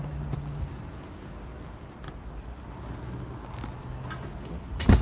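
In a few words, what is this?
seat lid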